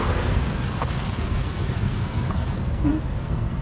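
Steady rushing noise of wind buffeting the microphone, with the wash of surf behind it.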